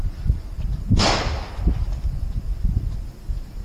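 Two gunshots from other shooters on the range, one about a second in and one right at the end, each a sharp crack with a short ringing tail, over a low rumble.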